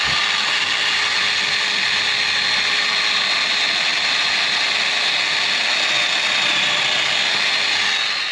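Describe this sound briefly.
Festool DF 500 Domino joiner running with its dust extraction, plunge-cutting a mortise.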